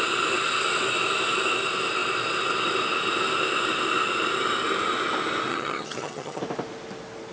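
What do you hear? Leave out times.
Innokin Coolfire 4 Plus vape with a top-airflow tank being drawn on.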